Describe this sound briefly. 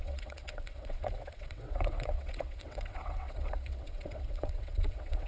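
Muffled underwater rumble and water movement, heard through a GoPro's waterproof housing, with scattered small clicks and knocks.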